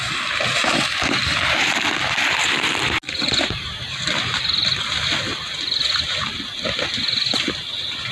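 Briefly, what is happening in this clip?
Forest ambience.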